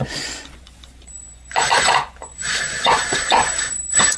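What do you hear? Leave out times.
Steel drill bit grinding and scraping at a stuck fastener in a reciprocating saw's aluminium gear housing: a few sharp clicks, a short pause.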